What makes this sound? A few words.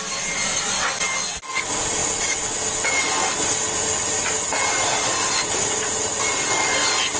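band saw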